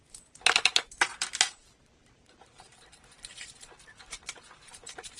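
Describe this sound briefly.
A small metal utensil clinking and scraping against a stainless steel bowl while stirring dry starch and five-spice powder together.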